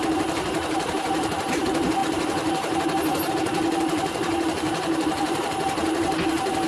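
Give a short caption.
CNY portable embroidery machine stitching a design in its hoop, a steady machine hum throughout, on its test run after servicing with no trouble left.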